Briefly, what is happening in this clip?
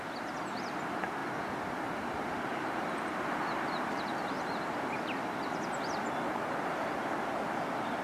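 Steady hum of distant road traffic.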